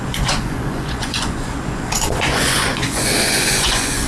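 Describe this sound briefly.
Scattered computer keyboard key presses and mouse clicks at an irregular pace.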